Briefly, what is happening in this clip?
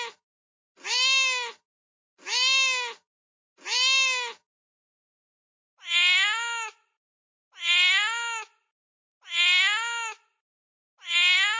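Recorded cat meows from a phone soundboard app.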